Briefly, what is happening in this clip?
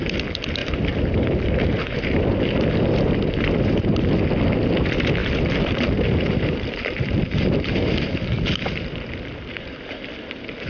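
Mountain bike riding fast down a dirt trail: wind buffeting the microphone over the rumble of tyres on the ground, with scattered clicks and rattles from the bike.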